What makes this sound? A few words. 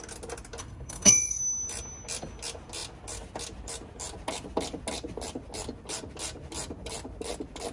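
ratchet wrench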